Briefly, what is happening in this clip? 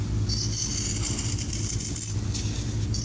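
Fabric scissors cutting through a folded stack of four layers of interfaced fabric.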